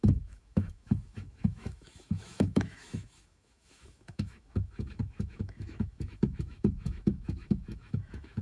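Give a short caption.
A cat's front paws knocking and tapping on a car windshield in quick, uneven runs of soft thumps with a few heavier knocks, heard through the glass from inside the car.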